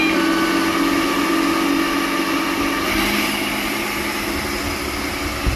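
AZMKOO V701S robot vacuum cleaner running: a steady suction and brush-motor whir with a low hum that steps down in pitch about three seconds in.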